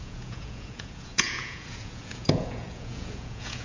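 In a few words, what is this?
carburetor parts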